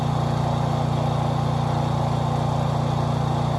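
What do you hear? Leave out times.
Gas engine of a truck-skid pressure washer running at a steady, unchanging pitch.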